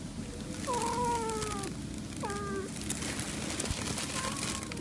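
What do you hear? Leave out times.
Siamese cat meowing over and over.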